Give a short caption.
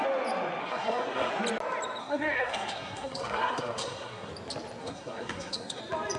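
Live game sound on a hardwood basketball court: the ball dribbling, sneakers squeaking, and players' and coaches' voices calling out.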